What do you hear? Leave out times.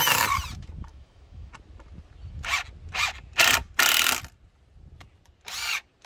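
Makita 18V cordless driver driving screws into pine timber.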